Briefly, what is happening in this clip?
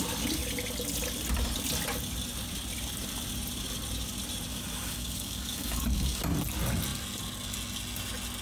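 Water running from a kitchen sink's pull-out sprayer onto a wet dog in a stainless steel sink, a steady hiss.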